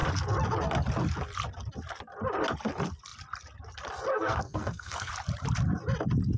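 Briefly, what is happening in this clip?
Seawater slapping and splashing against the hull of a small wooden boat, in irregular bursts.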